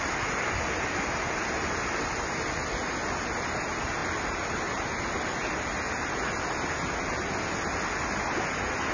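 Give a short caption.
Waterfall pouring steadily into its plunge pool: a continuous, even rush of falling water.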